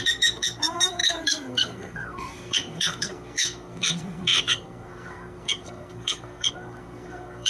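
Prairie dog giving short, shrill squeaking calls while being held and handled: a rapid run of about ten in the first two seconds, then single calls every half second or so, thinning out, with two more close together near the end.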